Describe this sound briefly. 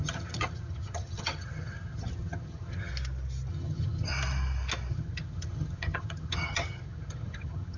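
Scattered clicks, taps and knocks of gloved hands working metal and plastic fittings on a clutch master cylinder and its line in a car's engine bay.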